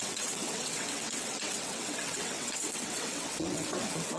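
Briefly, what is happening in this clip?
Small clicks and taps of hands at craft work: a hot glue gun and small beads being handled on a plastic table mat.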